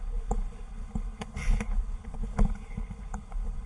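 Scattered clicks and knocks of abseiling: the metal figure-eight descender and karabiner knocking against the rope while the feet scuff the concrete wall, with a brief scrape a little over one and a half seconds in and one louder knock about two and a half seconds in.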